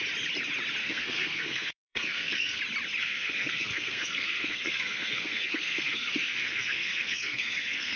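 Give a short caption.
A large flock of young chickens peeping and cheeping together in a dense, steady, high-pitched chorus.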